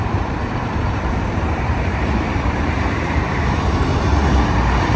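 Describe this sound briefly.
Street traffic: a steady wash of road noise from passing vehicles.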